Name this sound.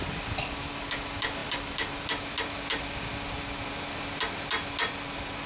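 clicks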